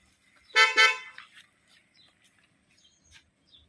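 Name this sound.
car horn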